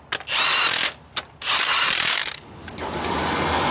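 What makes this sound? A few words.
impact wrench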